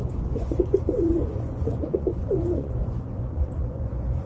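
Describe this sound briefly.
Domestic pigeons cooing in a run of short, low, repeated calls.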